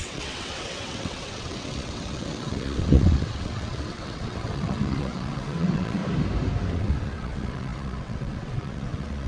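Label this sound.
road traffic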